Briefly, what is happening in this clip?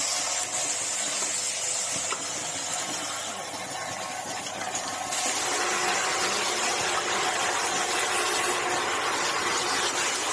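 Automatic aerosol-cap assembly machine running.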